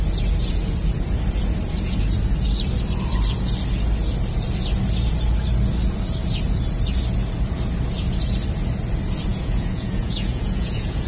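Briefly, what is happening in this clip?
Open-air ambience: many short bird chirps scattered throughout, over a steady low rumble of wind on the microphone and a constant high-pitched hiss.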